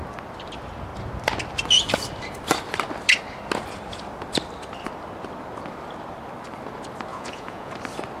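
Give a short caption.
Tennis ball bouncing on a hard court and struck by racquets.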